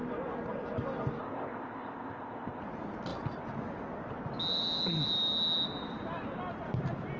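Referee's whistle blown once, a steady shrill tone lasting just over a second, signalling the free kick; about a second later a sharp thud as the ball is struck.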